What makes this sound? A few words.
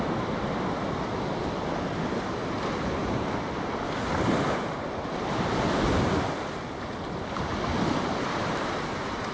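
ocean waves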